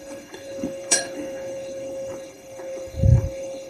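A metal fork clinks sharply once against a ceramic bowl about a second in, with a soft low mouth sound of eating a little after three seconds. A faint steady tone hums underneath.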